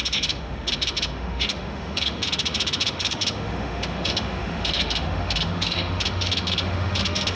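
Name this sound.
bulbul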